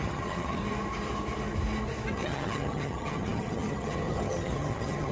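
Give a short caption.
Merseyrail Class 508 electric multiple unit running, heard from inside the carriage: a loud, steady rumble and rattle of the train under way, with a whine that holds through most of the ride.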